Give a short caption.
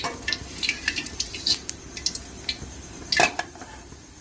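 Hot cooking oil in a wok crackling and spitting with scattered sharp pops that thin out.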